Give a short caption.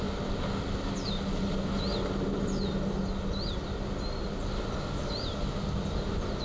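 Kilauea fissure lava fountain jetting: a loud, steady, deep rushing noise.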